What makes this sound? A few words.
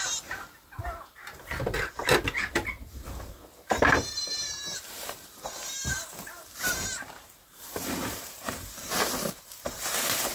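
sheep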